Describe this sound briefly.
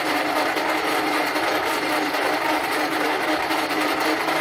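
Forge blower on a coal forge running steadily, a loud hum with air rushing into the fire.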